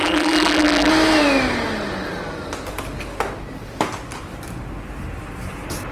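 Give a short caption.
Cordless stick vacuum cleaner running with a steady whir and hum.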